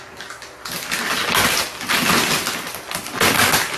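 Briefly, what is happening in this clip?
Clear plastic bag crinkling in several short bursts as it is tugged and pulled off a small guitar amplifier.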